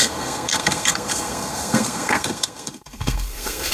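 A cordless screwdriver's whir cuts off at the very start. Scattered light clicks and taps follow, from hands working the radio's Phillips mounting screws and plastic dash trim. About three seconds in, a low hum sets in under soft handling sounds.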